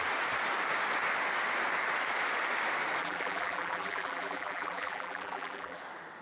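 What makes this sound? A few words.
applause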